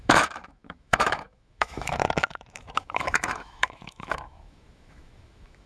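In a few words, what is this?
twigs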